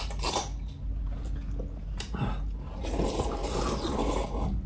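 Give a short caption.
Noodles being slurped from paper cups: a few short slurps.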